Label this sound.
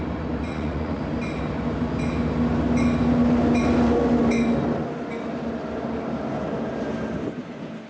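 freight train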